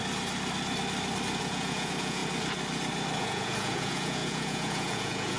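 Off-road UAZ 4x4's engine idling steadily.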